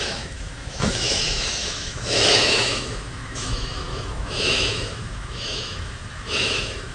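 A person breathing heavily and faintly, about six breaths in a row, through a painful dystonic spasm of the leg.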